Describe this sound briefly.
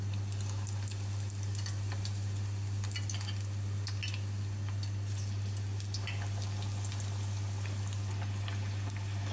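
Cooking oil poured into a stainless steel saucepan, the pour rising in pitch as the pan fills.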